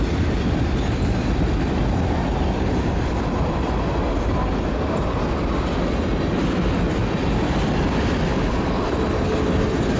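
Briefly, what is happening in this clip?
Freight train cars rolling steadily over a railway bridge: a continuous low rumble with the clickety-clack of wheels over rail joints.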